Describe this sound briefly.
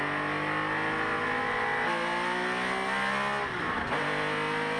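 Porsche 911 RSR flat-six racing engine heard from inside the cabin at full throttle, its pitch climbing through each gear and dropping sharply at each shift, several times over. The driver says the engine was not running at 100%.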